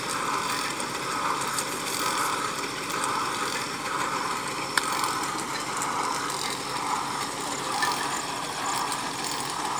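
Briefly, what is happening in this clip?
Borewell drilling rig's engine running steadily.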